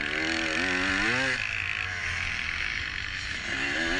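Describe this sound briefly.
Vintage motocross bike's engine heard from the onboard camera, revving up in repeated rising sweeps and dropping back as the rider accelerates, shifts and eases off for turns. A steady rumble and hiss runs underneath.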